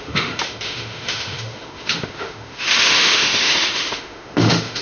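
Chocolate chips clicking as they are shaken from a small bowl onto bread dough and scatter across a wooden tabletop. About three seconds in comes a longer rattling pour, and near the end there is a single sharp knock.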